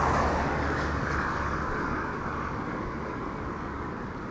Lithuania, Siaudiniai, high voltage wires and traffic
crackling high voltage wires and traffic on the road